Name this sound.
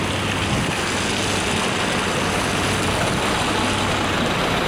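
vehicle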